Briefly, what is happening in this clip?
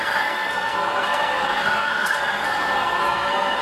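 Manual tool room lathe running steadily with a whir and several steady whining tones, as a carbide turning insert takes a roughing cut of about 5 to 6 mm depth on a bearing stub; a higher tone wavers up and down as the cut goes on.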